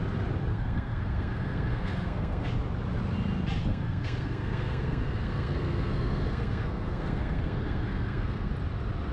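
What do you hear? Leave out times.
Steady noise of busy road traffic: engines of passing vehicles and tyre hiss, with a few brief clicks and knocks.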